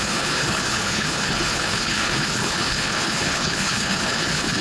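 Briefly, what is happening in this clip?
Harbor Freight Vulcan wire-feed welder arc sizzling steadily as beads are laid on steel square tubing. The sound changes in character a few times as the welding moves from pass to pass.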